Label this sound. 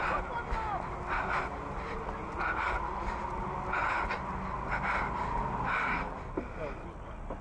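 breathing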